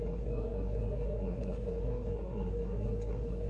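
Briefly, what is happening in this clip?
Steady cabin drone inside an Embraer E175 airliner: two steady whining tones over a low rumble.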